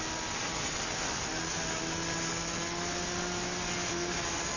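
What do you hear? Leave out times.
String trimmer running at high throttle with its line whipping against a wooden tabletop to sand it: a steady, loud engine note under a strong hiss.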